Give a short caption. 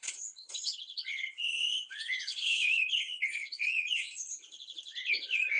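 Several songbirds singing and chirping at once in a dense, unbroken chorus of quick high chirps, whistled glides and rapid trills.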